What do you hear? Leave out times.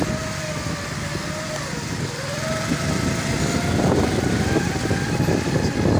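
A vehicle driving along a street, its engine and road noise running steadily, with wind buffeting the microphone.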